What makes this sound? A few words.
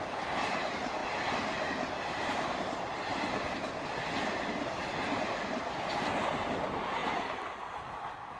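train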